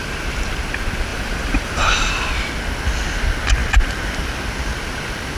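A short sniff about two seconds in, then two sharp clicks a quarter second apart, the loudest sounds, over a faint steady hiss of flowing river water.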